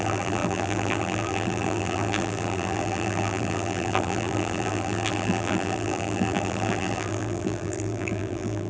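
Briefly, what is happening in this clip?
Beko front-loading washing machine on a 60 °C eco wash: the drum tumbles a sudsy load of towels, with water sloshing over a steady motor hum and small clicks.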